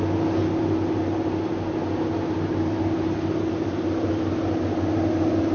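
River tour boat's engine running steadily under way, a constant-pitched hum heard from on board.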